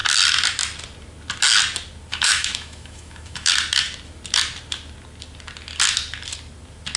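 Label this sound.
tape runner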